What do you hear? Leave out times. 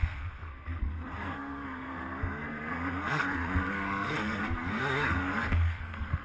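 Yamaha YZ250 two-stroke single-cylinder motocross engine revving up and down repeatedly as the bike is ridden around a dirt track, pitch climbing and dropping through the gears with a few brief dips in level, heard from the rider's helmet.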